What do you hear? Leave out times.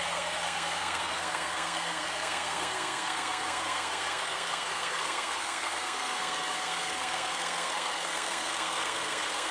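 John Deere diesel engine on a Kilby prune shaker harvester running steadily, a loud, continuous engine drone with little change in speed.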